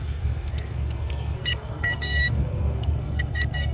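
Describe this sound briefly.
Steady low wind rumble buffeting the microphone of a camera riding on a moving e-bike.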